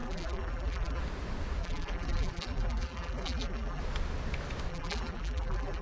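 Computer keyboard typing: a few separate keystroke clicks, spaced out and mostly in the middle of the stretch, over a steady low hum.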